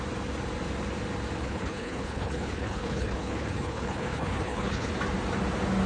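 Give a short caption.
New Holland tractor's diesel engine running steadily at idle, a constant hum.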